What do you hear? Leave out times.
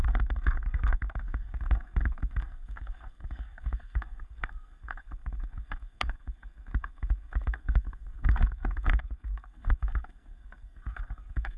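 Mountain bike ridden over a rough forest singletrack, heard from a bike-mounted GoPro: continuous rattling and knocking of the bike and camera mount over roots and stones, over heavy wind rumble on the microphone.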